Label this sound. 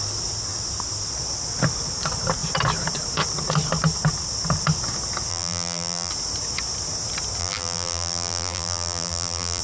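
shotgun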